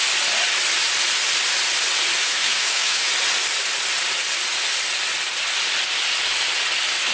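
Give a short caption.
Chop steak in ketchup sauce sizzling on a preheated iron sizzle plate.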